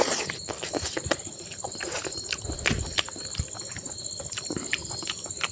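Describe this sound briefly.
Close-up eating sounds: fingers squelching and mixing rice on a steel plate, with wet chewing and lip smacks coming as many short clicks. Behind them runs a steady high insect trill.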